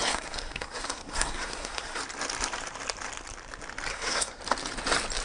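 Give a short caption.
Plastic bag crinkling and rustling as it is handled, with a few sharp clicks among the crackle.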